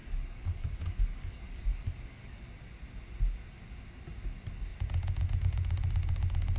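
Computer keyboard and mouse clicks: a few scattered clicks, then from about five seconds in a fast, evenly spaced run of clicks over a low hum.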